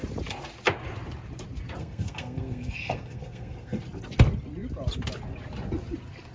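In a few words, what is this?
boat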